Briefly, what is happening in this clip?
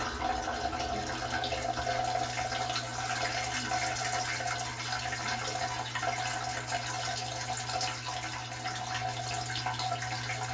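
KitchenAid KDTM604 dishwasher, heard from inside its stainless steel tub: water running steadily, with a constant low hum from the machine underneath.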